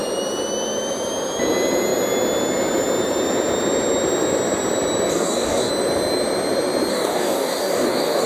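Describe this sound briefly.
Small model turbojet engine running: a steady rushing noise under a high turbine whine. The whine holds its pitch.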